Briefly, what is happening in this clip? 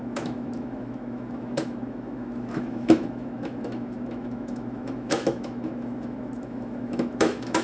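Plastic clicks, snaps and knocks from the Compaq NX7400 laptop's plastic top case being pried off its clips and lifted away.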